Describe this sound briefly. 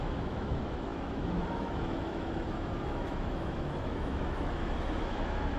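Steady city street noise: a continuous low rumble of traffic with general urban bustle.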